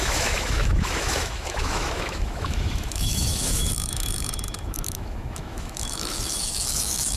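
Spinning reel being cranked under load against a heavy fish on a bottom rig, its gears whirring. A thump comes about half a second in, over a low rumble of wind on the microphone.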